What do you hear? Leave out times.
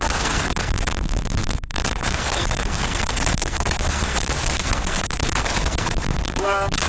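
Strong wind buffeting the microphone in a loud, continuous rumble, over the wash of waves breaking on the rocks.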